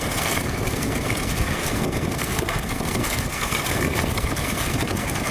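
Motor vehicle engines running steadily under a dense, constant rumble.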